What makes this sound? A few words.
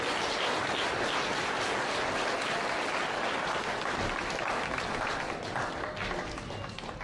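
audience applause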